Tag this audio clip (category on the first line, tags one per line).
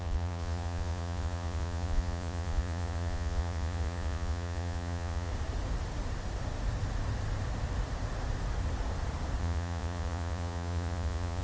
Soundscapes > Nature
alice-holt-forest
field-recording
natural-soundscape
nature
raspberry-pi
soundscape